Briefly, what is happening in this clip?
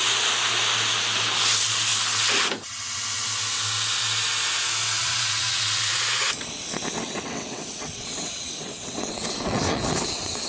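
Lincoln Electric Port-A-Torch oxy-acetylene cutting torch blowing a loud, steady hiss as its oxygen jet cuts through a metal bar.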